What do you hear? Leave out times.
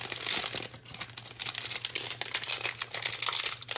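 Plastic packaging crinkling and crackling in irregular bursts as it is handled and opened.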